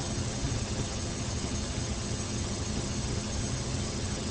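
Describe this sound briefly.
Steady low electrical hum, with a few fainter steady tones above it, under a constant hiss: the sound of a blank stretch of videotape playing back.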